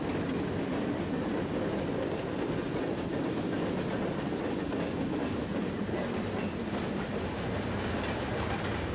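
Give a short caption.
Freight cars (boxcars, tank cars and covered hoppers) rolling past at low speed, with the steady rumble of the train and wheels clicking over the rail joints.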